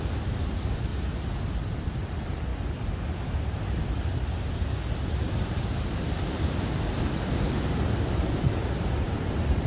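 Large ocean waves breaking and washing in: a steady rush of noise, heaviest in the low end, growing slightly louder toward the end.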